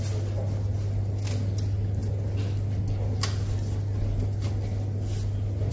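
Steady low hum, with a few faint clicks and rubs as gloved hands press a copper pipe into its fitting inside a combi boiler.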